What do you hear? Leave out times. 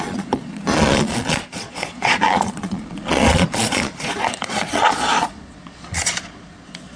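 Serrated knife sawing and scraping through a partly frozen orange and knocking on the cutting board in irregular strokes, over a low steady hum.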